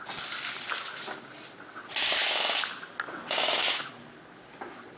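Paintball marker firing in two rapid bursts, the first starting about two seconds in and the second a moment later. A few single pops come before them.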